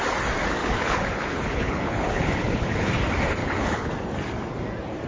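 Sea waves washing onto the beach in a steady rushing wash that swells and eases, with wind buffeting the microphone.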